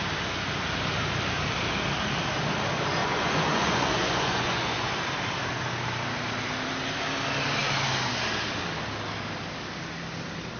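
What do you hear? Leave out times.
Airbus A320-200's twin jet engines running at taxi power: a steady hum with a hiss over it.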